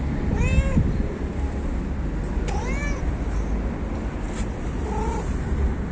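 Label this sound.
cat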